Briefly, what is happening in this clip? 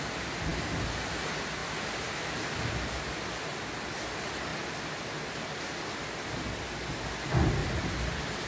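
Steady rain falling, an even hiss throughout, with a few brief low thumps.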